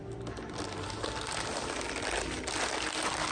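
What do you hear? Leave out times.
Plastic packaging crinkling and rustling as it is handled.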